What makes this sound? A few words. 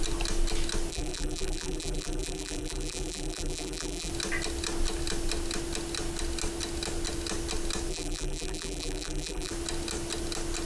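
ticking sound effect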